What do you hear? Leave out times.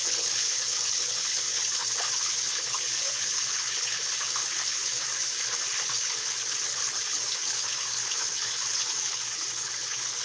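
Cornmeal-breaded catfish and green tomato slices frying in hot grease in two pans, a steady sizzle that eases a little over the half-minute.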